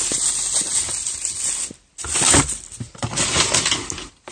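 Plastic bags rustling and crinkling as things are handled in a plastic storage drawer, then, after a brief gap, a few knocks and scrapes from the plastic drawer unit.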